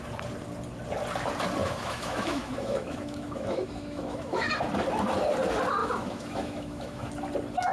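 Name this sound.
water splashing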